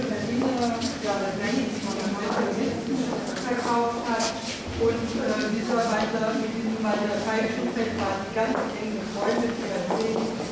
a walk through the berlinische galerie (with guided tour to an exhibition of marianne breslauer in the background)
the city, the country & me: october 31, 2010